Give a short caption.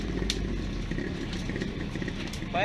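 Outdoor noise at a burning shopfront.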